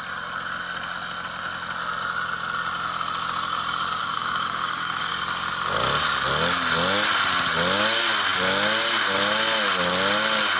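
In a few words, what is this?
bicycle engine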